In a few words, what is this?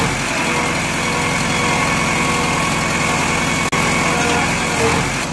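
excavator engine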